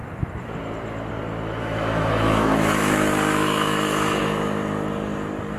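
A passing motor vehicle's engine: the sound swells to its loudest just under two and a half seconds in, then slowly fades away.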